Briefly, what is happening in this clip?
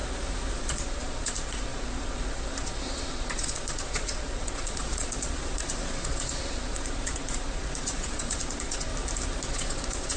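Computer keyboard being typed on: faint, irregular high clicks over a steady low hum.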